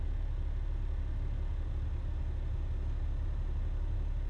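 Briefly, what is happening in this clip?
Western Star tipper truck's diesel engine heard from inside the cab: a steady low idle.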